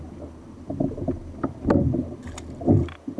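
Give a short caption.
Water slapping and knocking against a fishing kayak's hull in uneven pulses.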